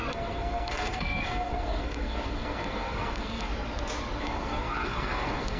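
A cat gives one short meow right at the start, its pitch rising then falling. About a second in there is a sharp knock.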